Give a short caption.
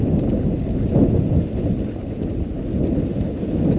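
Steady low rumble and rush of a dog sled's runners gliding over packed snow, picked up by a camera mounted on the sled, swelling now and then over bumps.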